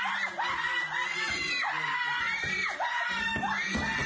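A group of people screaming and cheering in celebration of being announced the winner, many high voices overlapping without a break.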